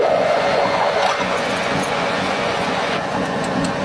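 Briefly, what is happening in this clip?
Metal lathe running steadily while turning an aluminium disc.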